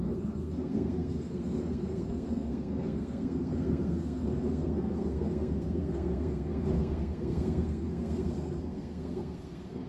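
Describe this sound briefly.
London Underground District line S7 Stock train running, heard from inside the carriage: a steady low rumble of wheels on rails.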